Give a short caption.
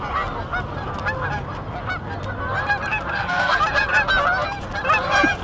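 A flock of Canada geese honking, many calls overlapping.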